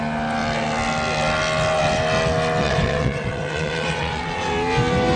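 Great Planes Seawind radio-controlled model seaplane's engine and propeller droning steadily in flight, its pitch rising and falling slightly near the end.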